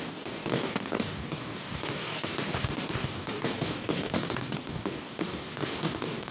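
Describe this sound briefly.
Aerial fireworks display in a dense barrage: shells bursting in rapid, overlapping bangs and pops with no pause.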